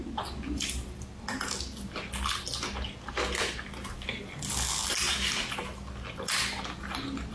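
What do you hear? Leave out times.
Close-miked wet chewing and mouth sounds of a person eating spoonfuls of rice and fatty pork, a string of irregular smacks and squelches over a steady low hum.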